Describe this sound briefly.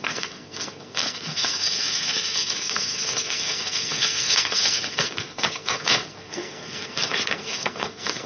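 Plastic-gloved hands rubbing and pressing a sheet of paper over a placenta to take a print.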